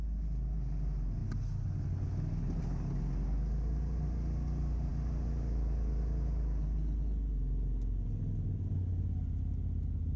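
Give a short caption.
Side-by-side UTV engine running under throttle on a rough trail, its revs rising and falling over and over with a heavy low rumble, heard from inside the open cab.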